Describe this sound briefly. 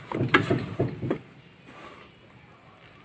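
Plastic air fryer basket drawer being pulled open.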